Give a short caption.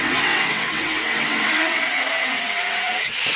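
Festool AGC 18 cordless angle grinder with a brushless motor, cutting and grinding steel bar in two long passes. Each pass starts with the motor spinning up and stops abruptly.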